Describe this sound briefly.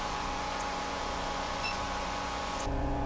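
Hydraulic power unit running: the electric motor and pump make a steady hum with several fixed tones.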